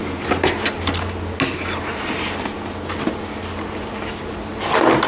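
Hands handling parts in a computer case: three sharp separate clicks and taps about a second apart, then a short rustle near the end.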